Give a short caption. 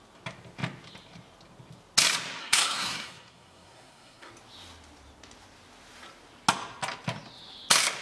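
Pneumatic impact wrench fired in several short bursts.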